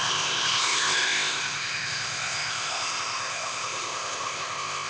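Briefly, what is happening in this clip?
Handheld electric circular saw cutting wood plank offcuts.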